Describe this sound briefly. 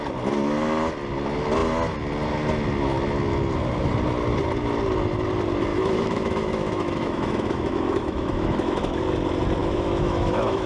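Dirt bike engine running on a trail ride, its pitch rising and falling several times with throttle blips and roll-offs. On the roll-offs the engine holds the bike back through its Rekluse auto-clutch: engine braking.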